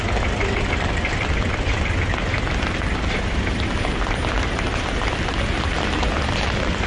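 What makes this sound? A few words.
rain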